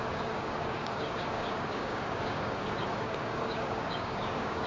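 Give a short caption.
Outdoor ambience.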